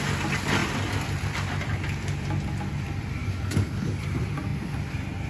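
Sand-frying drum for crackers running over a wood fire: a steady low hum with a rain-like hiss of hot sand, and a few light knocks and scrapes as a metal sieve scoops crackers out.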